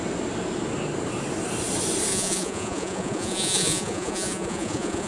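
Three hisses from an aerosol can of brake parts cleaner being sprayed onto revolver parts: a longer burst about one and a half seconds in, then two shorter ones, over a steady background hum.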